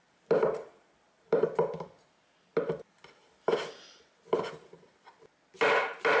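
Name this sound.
knife chopping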